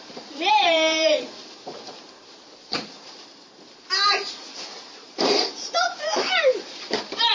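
Children's voices calling out and exclaiming in short bursts, one drawn-out call about a second in, with a single sharp click about three seconds in.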